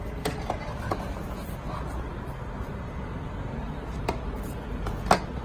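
Cardboard eyelash packaging boxes being handled: a few short taps and clicks over a low steady hiss, the sharpest one near the end.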